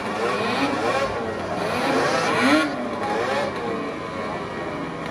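Snowmobile engines revving at the drag start line in repeated throttle blips, the pitch rising and falling about once a second.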